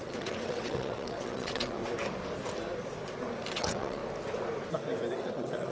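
Chatter of a gathering: many people talking at once in an indistinct murmur, with a few sharp clicks.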